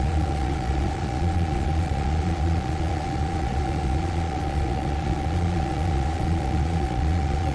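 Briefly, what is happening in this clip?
Steady machinery hum: a low rumble with a constant high whine running unchanged, with a few faint ticks.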